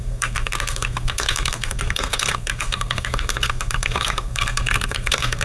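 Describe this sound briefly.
Typing test on an NK87 aluminum-case mechanical keyboard fitted with lubed Gateron Ink Black linear switches, GMK keycaps and stock unlubed plate-mount stabilizers. It is a steady, fast run of keystrokes.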